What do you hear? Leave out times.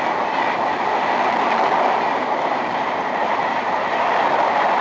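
Express train of red LHB coaches, hauled by a WAP-7 electric locomotive, passing close by at high speed. Its wheels on the rails make a loud, steady rush.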